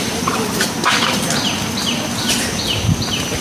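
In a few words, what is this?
bird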